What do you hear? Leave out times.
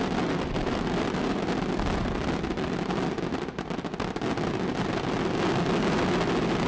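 Fireworks finale: aerial shell bursts fired so densely that they merge into one continuous, very loud noise with no gaps between the bangs, overloading the microphone.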